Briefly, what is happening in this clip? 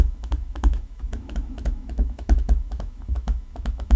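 Stylus writing on a graphics tablet: a quick, irregular run of sharp clicks from the pen tip, with dull knocks underneath.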